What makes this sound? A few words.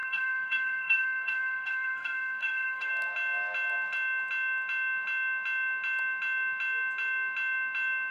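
crossing bell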